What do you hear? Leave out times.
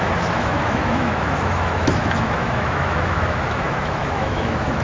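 Steady ballpark background noise from the stands.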